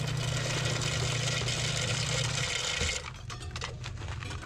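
Soda fountain's ice dispenser running: its motor hums as ice cubes rattle down into a foam cup. It stops about three seconds in, followed by a few light clicks of ice.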